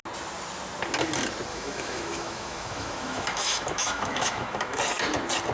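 A hand tool working the screws and plastic clips of a car's plastic under-body panel: sharp clicks and scrapes, a couple early and then a quicker irregular run in the second half.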